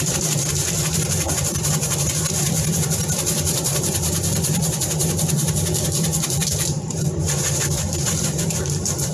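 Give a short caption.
Table-grind black pepper shaker being shaken over fish fillets.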